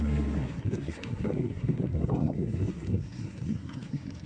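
Wind buffeting the microphone: an uneven low rumble, with a couple of faint clicks.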